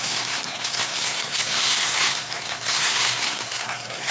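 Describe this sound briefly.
Thin plastic bag crinkling in repeated bursts as it is twisted and knotted shut by hand.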